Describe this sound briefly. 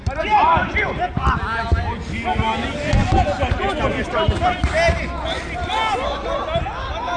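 Players calling and shouting to one another during a five-a-side football game.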